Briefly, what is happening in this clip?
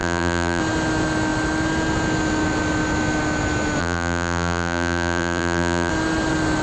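Brushless electric motor (NTM 35-30A, 1400 kV) and 9x6 propeller of a Bixler 2 RC plane whining steadily in flight, with wind rush over the airframe.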